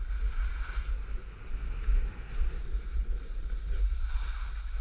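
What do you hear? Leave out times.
Wind buffeting the microphone of a helmet or body-worn camera on a skier going downhill: a constant, fluctuating low rumble. Over it is the hiss of skis sliding and scraping over snow.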